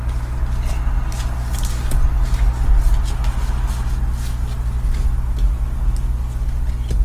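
Trading cards being handled: soft clicks and rustles as cards are slid through the hands and set down on a table, with a few low knocks, over a steady low hum.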